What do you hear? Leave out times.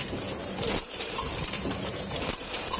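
Automatic tube filling machine running.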